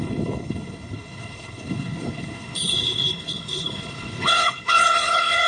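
Home-made bicycle air horn blown by mouth through a tube: a short honk about four and a half seconds in, then a longer steady honk lasting about a second.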